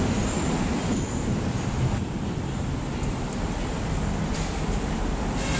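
Steady low rumble of a road vehicle in motion.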